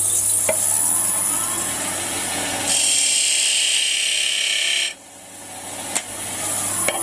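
Wood lathe running with a steady motor hum and a thin high whine. From about two and a half to four and a half seconds in, a skew chisel cuts a small groove into the spinning wooden box, a hissing scrape that stops abruptly; a couple of light clicks follow near the end.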